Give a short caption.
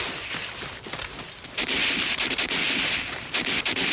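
Battle gunfire from rifles and automatic weapons, firing in long overlapping bursts that ease off a few times and pick up again.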